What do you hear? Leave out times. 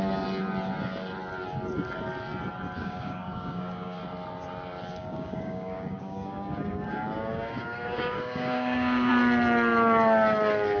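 Engine and propeller of a giant-scale radio-controlled Extra 330SC aerobatic model plane in flight.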